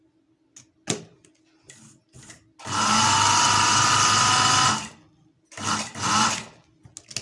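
Electric sewing machine stitching fabric: its motor runs steadily for about two seconds, then a shorter run follows about a second later, with small clicks of the fabric being handled around them.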